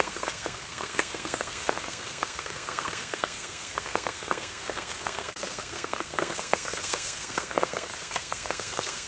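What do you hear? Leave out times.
Plastic-gloved hands squelching and crinkling as they handle a wet, marinated raw whole chicken and pack chopped vegetables into it: a dense, steady crackle of small wet clicks.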